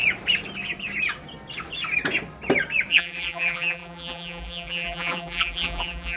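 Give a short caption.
A group of chicks peeping constantly, many short high falling peeps overlapping, with scattered sharp taps among them.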